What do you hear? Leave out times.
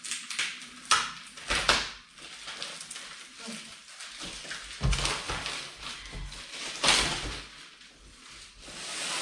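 A wrapped cardboard shipping box being cut and torn open with scissors: a run of ripping and scraping sounds, with dull thumps against the box.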